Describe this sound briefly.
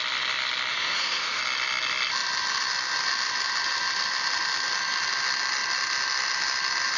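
Homemade electric gear pump running steadily with a high mechanical whine, sucking engine oil through a narrow 5 mm copper probe so that the oil only trickles out.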